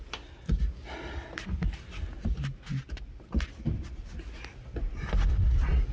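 Cord being pulled out through a rubber windshield seal to flip its lip over the body flange as the glass is set: scattered rubbing and light knocks of hands and glass against the seal and cab, with a heavier low rumble of handling about five seconds in.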